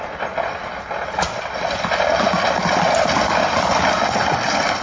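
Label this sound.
footsteps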